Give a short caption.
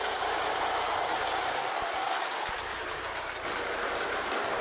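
G-scale model freight train rolling past on track.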